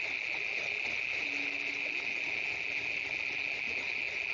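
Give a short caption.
Water trickling through a flooded grassy field, under a steady high-pitched shrill trill that pulses rapidly and is the loudest sound throughout.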